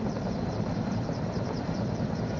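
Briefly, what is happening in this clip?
Coast Guard MH-65 Dolphin helicopter hovering close overhead: a steady, dense rotor and turbine noise with a fast, even beat of the rotor blades.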